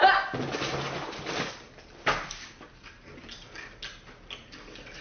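A woman's laugh fades into soft, breathy giggling, followed by a few faint lip smacks as the couple kiss.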